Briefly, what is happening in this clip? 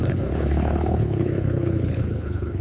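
A Kawasaki KLX110 pit bike's small single-cylinder four-stroke engine revving up and down while being ridden.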